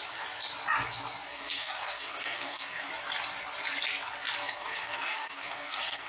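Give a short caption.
Onion and tomato masala with whole spices and green chillies sizzling in hot oil in a wok: a steady frying hiss with many small crackles and pops.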